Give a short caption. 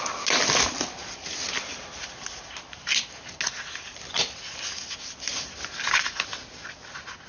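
A READYMAN deck of playing cards being unwrapped and handled.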